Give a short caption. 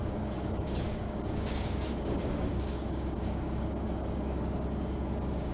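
Mercedes-Benz O 530 G Citaro articulated bus under way, heard from inside the passenger cabin: a steady engine drone with frequent short rattles and clicks from the interior fittings.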